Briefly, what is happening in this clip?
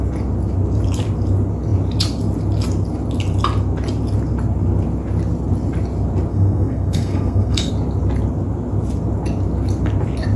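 Close-up chewing of Arabic flatbread (khubz), with small wet mouth clicks scattered throughout.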